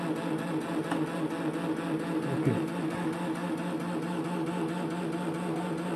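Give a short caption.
Homemade magnet-and-air-core-coil generator running, its rotor turning at around 1000 rpm: a steady, even mechanical hum and whir.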